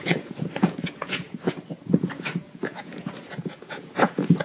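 Havanese puppy panting in quick, uneven puffs while a hand rubs her belly.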